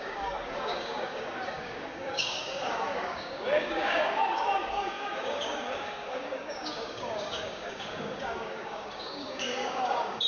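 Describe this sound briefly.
Gymnasium noise during a basketball game: many voices from players and spectators talking and calling out, with a basketball bouncing on the hardwood floor, all echoing in the hall.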